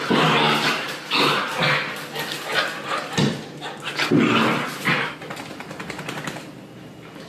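Siberian husky puppies play-fighting, yipping and whining in a string of short bursts that thin out and grow quieter near the end.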